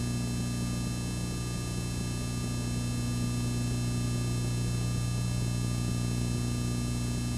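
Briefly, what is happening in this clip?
Steady low electrical hum with a faint hiss underneath, unchanging throughout; no sound from the scene itself.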